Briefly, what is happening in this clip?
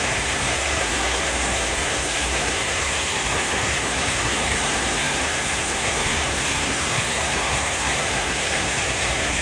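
Steady, unbroken rushing of flowing water.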